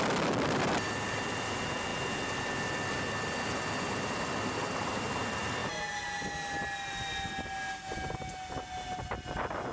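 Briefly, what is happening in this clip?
Military transport helicopter heard from inside and close by: a loud, steady rush of rotor and turbine noise with a high whine, in cut-together shots.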